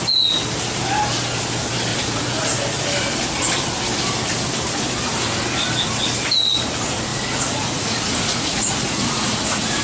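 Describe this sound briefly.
Birds calling.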